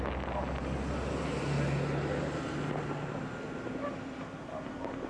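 Fireworks display: a continuous crackle over a deep rumble, with a few sharp bangs close together near the end.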